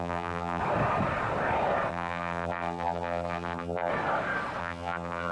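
A steady distant engine drone.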